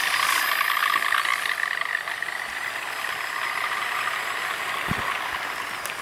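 HO scale model train running past: the locomotive's electric motor whines, loudest at the start as it goes by and slowly fading as the freight cars roll along the track. A single dull thump comes about five seconds in.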